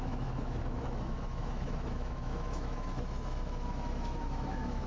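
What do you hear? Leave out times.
Hakodate streetcar running along street track, heard from on board: a steady low rumble of motors and wheels on rails.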